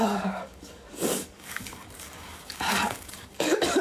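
A woman eating spicy noodles: several short, noisy slurps, with brief coughs and throat sounds from the heat, one at the start and one near the end.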